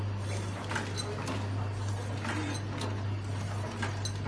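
Automatic granule sugar stick packing machine running: a steady motor hum with repeated sharp clicks and clacks from its mechanism.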